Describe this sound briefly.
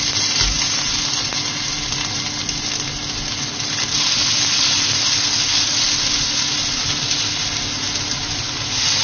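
Potato and onion galette batter frying in olive oil in a pan. A few light knocks and clicks come first.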